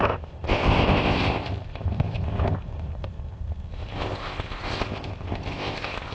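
Plastic bag crinkling and rustling as it is handled, with a sharp click just before a loud burst of rustling about half a second in, then lighter crinkling near the end.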